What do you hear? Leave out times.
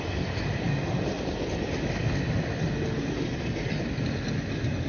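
Passenger train running past on a track across the yard.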